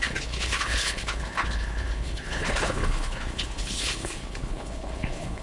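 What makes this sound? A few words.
dog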